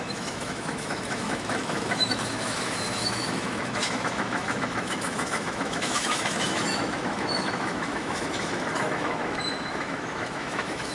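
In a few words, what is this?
power hammer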